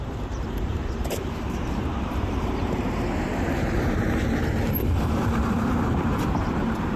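A car passing on the road, its tyre and engine noise swelling to a peak about four and a half seconds in and then fading, with a low thump at the loudest point.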